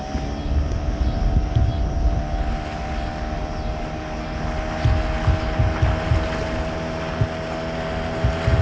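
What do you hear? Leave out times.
Hangkai 6 hp outboard on an inflatable dinghy running at speed up on plane.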